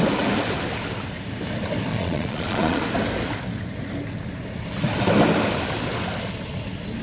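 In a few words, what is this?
sea waves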